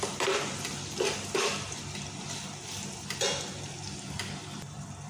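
Diced onions and garlic sizzling in hot oil in a stone-coated nonstick frying pan, stirred with a metal spoon that knocks and scrapes against the pan a few times.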